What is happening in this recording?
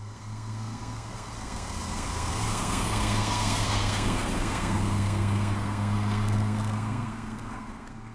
Sound effects > Vehicles
VEHBy-Tascam DR05 Recorder, CU Truck, Delivery, Pass By Nicholas Judy TDC
A delivery truck passing by.
truck, delivery, Tascam-DR05, pass-by, Tascam-DR-05, Tascam-brand